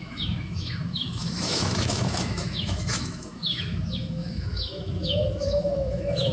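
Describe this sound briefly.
Small birds chirping over and over.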